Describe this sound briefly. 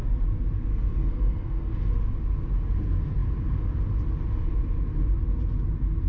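A car driving on a winding mountain road, heard from inside: a steady low engine and road rumble with a faint steady whine.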